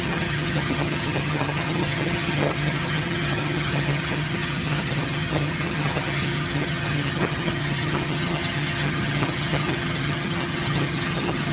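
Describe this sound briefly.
Long-tail boat's engine running at a steady speed, a constant low drone that holds the same pitch throughout.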